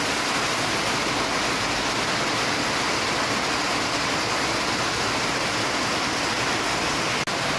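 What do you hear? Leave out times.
Heavy rain falling steadily on a street, a dense even hiss.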